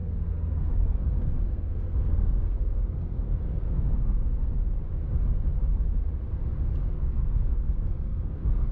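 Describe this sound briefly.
Car driving: a steady low rumble of road and engine noise.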